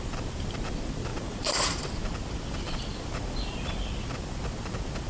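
A single sharp shot from a .22 Weihrauch HW97K spring-piston air rifle about one and a half seconds in, with a brief ring after it, as the pellet knocks one of the small hanging targets off its wire.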